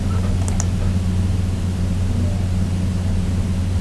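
A steady low hum with an even hiss over it, and two faint clicks a little under a second in.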